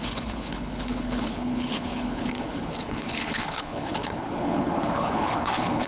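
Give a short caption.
Rustling of a cardstock card and yarn handled close by as the yarn is woven through the web.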